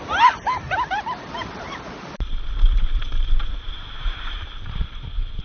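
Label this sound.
mountain bike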